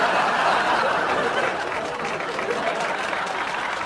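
A studio audience laughing together, loudest at first and slowly dying down.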